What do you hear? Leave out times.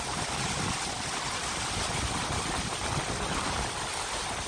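Car driving through a flooded street, its tyres sloshing and swishing through shallow floodwater, with wind buffeting the microphone as a low, uneven rumble.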